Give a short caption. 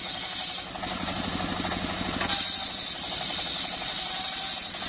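A homemade circular saw bench rips an old mahogany log lengthwise.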